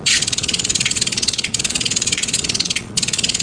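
Electromagnetic flip-segment seven-segment displays of a flip digit clock clicking rapidly as their segments flip over during the clock's power-up sequence. The clicks come in a fast rattling run that starts shortly after the beginning and breaks off briefly twice.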